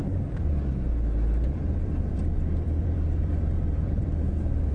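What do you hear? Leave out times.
Car engine and road noise heard from inside the cabin while driving.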